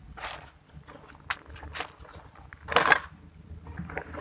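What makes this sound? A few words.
cat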